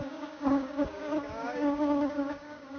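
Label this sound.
honey bee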